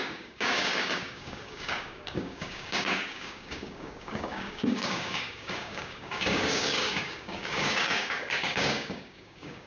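A cardboard box being opened by hand: a run of tearing and rustling of tape, cardboard flaps and paper, with a sharp knock at the start and another about four and a half seconds in.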